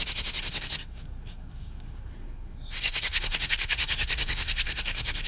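Hand-drill friction fire in eucalyptus wood: the spindle spun between the palms grinds in the fireboard notch with a rapid, even scratching. It stops for about two seconds and then starts again, as the drilling goes on after smoke has appeared to build up the ember.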